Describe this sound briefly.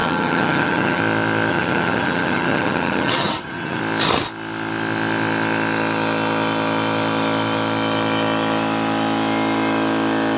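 Water-cooled Yong Heng high-pressure electric PCP air compressor running steadily while filling an airgun: a constant mechanical hum.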